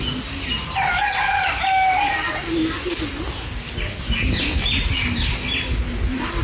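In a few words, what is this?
rooster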